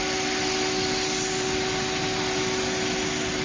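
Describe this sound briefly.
Hydraulic lifting unit of a continuous belt fryer running as it moves the belt frame.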